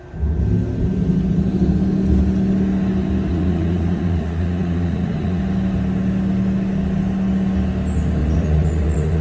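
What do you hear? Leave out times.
Heat gun running.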